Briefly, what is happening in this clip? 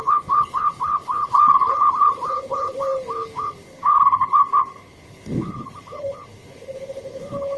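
Zebra dove (perkutut) cooing.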